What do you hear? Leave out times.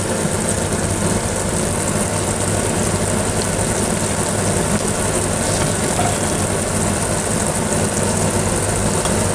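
Meatballs and sliced onions sizzling steadily as they fry in oil in a pan, with a few sharp clicks along the way.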